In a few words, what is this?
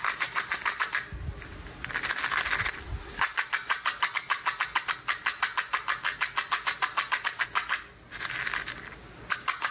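candy rattling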